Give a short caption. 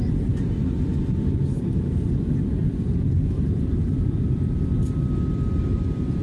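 Steady low roar of engine and airflow noise inside a jet airliner's cabin during the descent to land.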